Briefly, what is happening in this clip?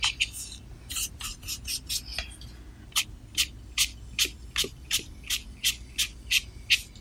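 Brush-tip marker rubbing over paper as colours are blended.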